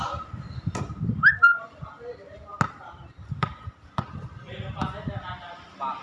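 A volleyball struck five times at irregular intervals during a rally, each hit a sharp slap, with players' voices calling out between the hits.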